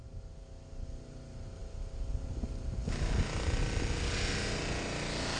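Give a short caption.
Electric bench grinder running, a knife blade pressed against the spinning wheel in two spells of harsh grinding.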